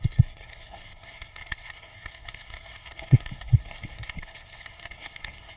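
A free-diving spearfisher's underwater throat sounds, made to lure fish closer. There are two quick runs of short, low clicks: about five at the start and about six more around three seconds in. A faint steady underwater hiss lies beneath.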